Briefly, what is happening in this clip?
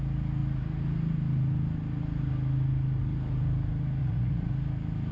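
Royal Enfield Meteor 350's single-cylinder engine running steadily while riding.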